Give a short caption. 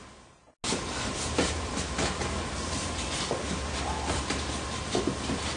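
Pine frame rails being handled on a workbench: scattered light knocks, taps and rubbing of wood on the bench over a low steady hum.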